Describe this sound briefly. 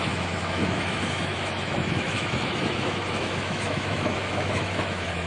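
Backhoe loader's diesel engine running steadily, with a few sharp knocks.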